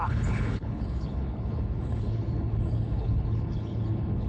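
Outdoor ambience: a steady low hum with faint bird chirps, and a single sharp tick near the end.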